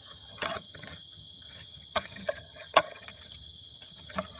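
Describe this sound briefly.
A steady cricket trill, with about ten short, sharp clicks and smacks of eating scattered through it.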